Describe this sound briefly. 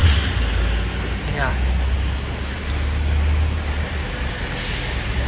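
Street traffic rumbling past, mixed with wind buffeting the microphone.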